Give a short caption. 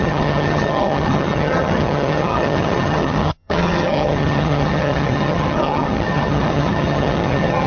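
Steady, loud ship's engine-room machinery drone, a deep rumble with a few steady tones above it, with scattered short bits of voice over it.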